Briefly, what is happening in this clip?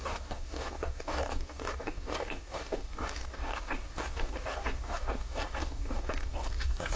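Close-miked eating: a person biting and chewing grilled beef and bell-pepper skewer pieces, a steady run of crunches and chewing clicks.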